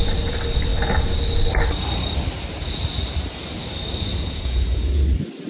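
Crickets trilling steadily in the dark, with one sharp pop from the burning campfire wood about one and a half seconds in. The cricket sound cuts off near the end.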